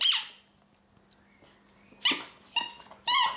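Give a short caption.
Rubber squeaky toy squeezed by hand, giving about ten short squeaks at irregular intervals, some in quick pairs. Each squeak's pitch rises and falls.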